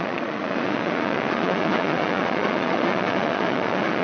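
Steady rushing noise of a running shop fan, even and unchanging, with a faint low hum beneath it.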